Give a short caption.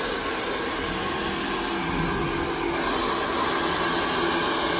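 Handheld hair dryer running steadily, blowing air, its level swelling and dipping slightly as it is moved over the hair.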